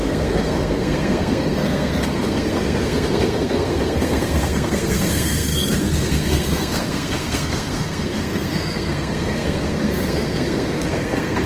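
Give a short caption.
Freight cars of a CSX mixed-manifest train rolling past close by: a loud, steady rumble and clatter of steel wheels on rail.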